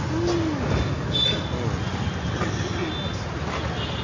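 Steady rumble of road traffic on a busy street, with background voices and a single thump about a second in.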